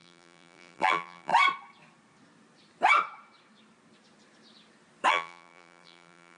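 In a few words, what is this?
dog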